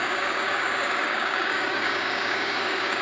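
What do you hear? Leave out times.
Combine harvester running steadily while harvesting and unloading rice.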